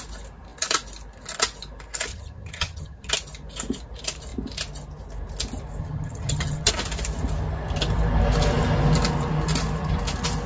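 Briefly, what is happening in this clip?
Kitchen scissors snipping dried red chili peppers into a glass bowl, a long run of sharp, irregular clicks.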